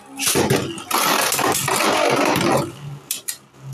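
Two Beyblade spinning tops, one of them 3D-printed, are launched into a plastic stadium and battle. There is a brief rip at the launch, then a loud grinding, rattling whirr as they spin and clash on the plastic floor and against each other, which fades to a softer spin with a few sharp knocks near the end.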